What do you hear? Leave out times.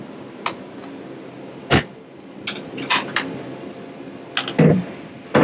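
Scattered light clicks and knocks.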